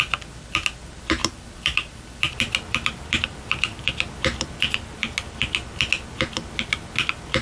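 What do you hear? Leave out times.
Typing on a Tempo by Mode custom mechanical keyboard with Popu linear switches, a POM plate and ABS/PBT Anthracite keycaps: a steady run of keystrokes.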